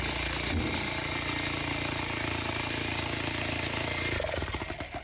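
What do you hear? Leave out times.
Electric demolition hammer driving a copper earth rod into the ground, hammering steadily and rapidly.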